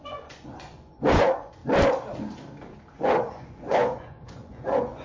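Pet dog barking: five loud barks in about four seconds, mostly in pairs, the last one weaker.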